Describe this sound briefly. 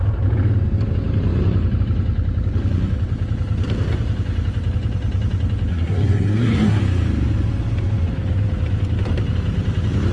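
ATV engine under throttle on an off-road ride.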